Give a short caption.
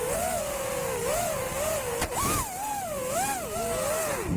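Eachine Wizard X220 racing quadcopter's brushless motors and propellers whining as heard from the craft itself, the pitch swooping up and down quickly as the throttle changes, over rushing wind.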